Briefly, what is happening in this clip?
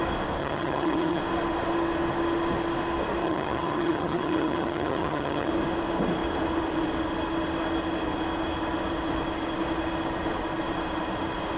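KiHa 100 series diesel railcar running along the line, heard from aboard: a steady drone of engine, gearing and wheels on rail, with a constant humming tone.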